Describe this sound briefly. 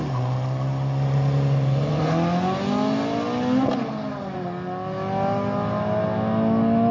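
Drag race car engine accelerating hard, its pitch climbing and dropping sharply at two upshifts.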